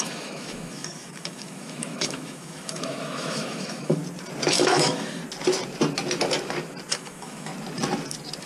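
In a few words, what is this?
screwdriver on metal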